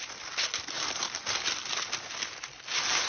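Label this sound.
tissue paper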